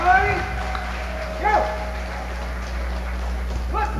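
A few brief raised voices in a hall, three short rising-and-falling calls, the loudest near the start, over a low steady hum.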